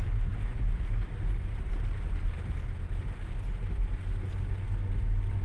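Steady low rumble of a car driving in heavy rain, heard from inside the cabin, with rain hitting the roof and windows.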